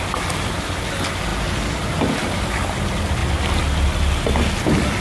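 Chicken pieces sizzling in a pan of oil and onions as they are stirred and sautéed, with a few knocks of the stirring utensil against the pan over a steady low hum.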